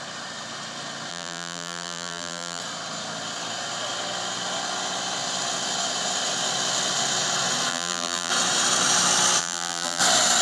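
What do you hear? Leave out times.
A golf cart driving up a paved road, its running sound growing steadily louder as it comes close and passes.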